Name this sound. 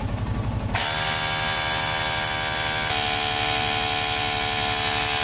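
air compressor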